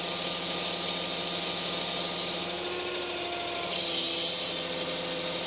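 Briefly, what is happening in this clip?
Crane truck's engine running steadily to drive the hydraulics of its knuckle-boom crane as it lifts a concrete beam.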